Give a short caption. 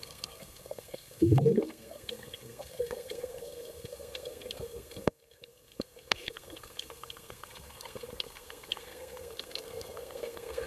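Underwater sound picked up by a camera beneath snorkelers: a steady hum with crackling and scattered clicks.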